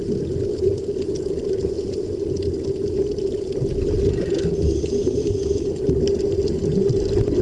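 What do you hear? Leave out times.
Underwater sound picked up through a camera housing: a constant steady hum over a low rumble.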